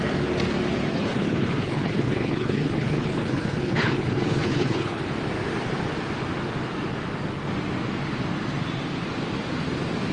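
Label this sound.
traffic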